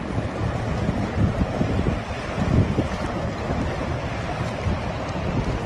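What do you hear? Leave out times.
Wind buffeting the microphone in gusts, over the wash of water along the hull of the car ferry Badger as it passes close by.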